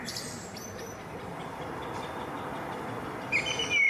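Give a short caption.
Common chaffinch singing: short runs of repeated high notes.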